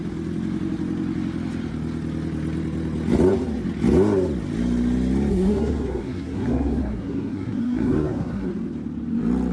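Suzuki Hayabusa inline-four sportbike engine idling, with several short throttle blips, the two loudest about three and a half seconds in, as the bike is manoeuvred and ridden slowly.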